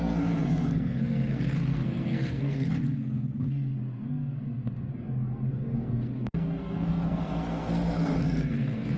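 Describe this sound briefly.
Race car engines at full throttle as cars pass one after another, each climbing in pitch through a gear and dropping back at the upshift, over and over.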